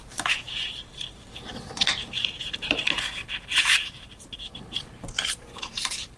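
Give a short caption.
Sheets of paper and cardstock handled on a tabletop: short, irregular rustles, slides and crinkles.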